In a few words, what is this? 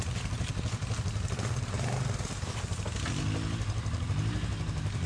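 ATV engine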